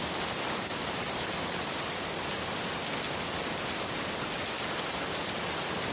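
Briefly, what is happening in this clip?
Heavy rain falling into standing water, a steady even hiss of splashing drops.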